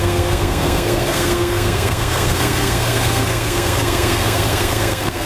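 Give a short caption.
1960 Porsche 356 B's air-cooled flat-four engine accelerating up through the gears.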